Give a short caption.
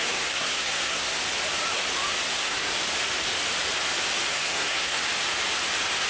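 Waterfall cascading over low tiered rock steps into a pool: a steady, even rush of water.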